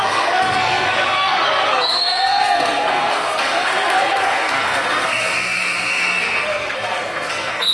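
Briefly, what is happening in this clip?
Basketball dribbled on a hardwood gym floor during a game, with players' and spectators' voices calling out throughout and echoing in the large hall.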